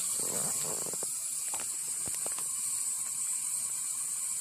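Tap water running into a glass jar in a kitchen sink, a steady hiss. A few light clinks and knocks of the glass come about one to two and a half seconds in.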